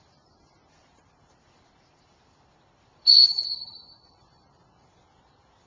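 A retriever-training whistle blown once about three seconds in: one loud, high, sharp blast that trails off within about a second. A single blast is a handler's stop signal to a working retriever.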